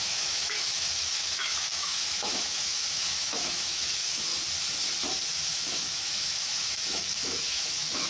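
Onion, tomato, raw mango and ground spices frying in oil in a metal kadhai with a steady sizzle. A metal spoon stirs them, scraping and clinking against the pan at irregular intervals, more often near the end.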